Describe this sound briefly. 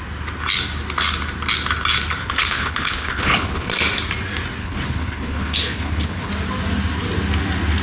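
A 10 mm socket and nut being worked by hand to take a reflector off its metal bracket.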